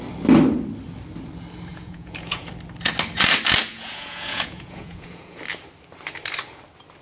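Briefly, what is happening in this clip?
Tools and engine parts being handled: scattered clicks and knocks.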